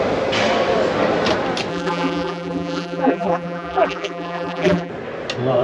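Background chatter of many people in a large exhibition hall, with a nearby voice briefly about three seconds in and a couple of sharp knocks near the end.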